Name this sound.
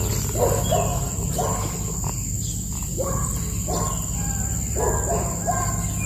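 animal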